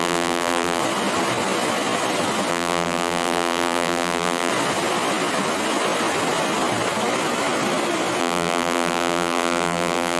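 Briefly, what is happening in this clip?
Water pouring over a low concrete weir into churning white water below, a steady rushing noise.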